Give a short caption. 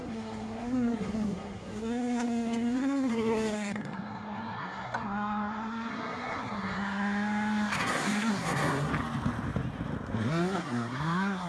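Rally car engines revving hard, the revs rising and falling again and again through gear changes, with gravel and tyre noise as the cars slide through gravel stages over several successive clips.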